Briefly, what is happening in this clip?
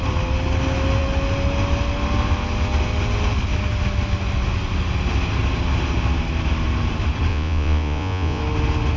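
Sport motorcycle engine under way, its pitch climbing and dropping suddenly several times as it changes gear, over heavy wind rumble on the helmet camera's microphone.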